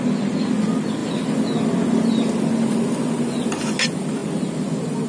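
A sharp click about two-thirds of the way through, then two fainter clicks near the end, from fingers handling the metal folding hook of a Ninebot ES scooter. A steady low hum and a few faint high chirps sit under them.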